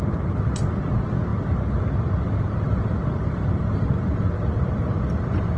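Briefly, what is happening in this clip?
Steady low rumble inside the cabin of a running Shinkansen bullet train, with a few scattered sharp clicks.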